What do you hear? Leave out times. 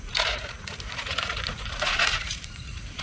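Dry pig feed pellets poured from a plastic jug, rattling into a plastic feed pan in several uneven pours.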